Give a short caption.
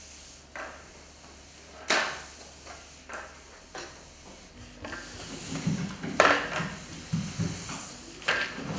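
Roller sponge mop knocking and sliding on hard floor tiles.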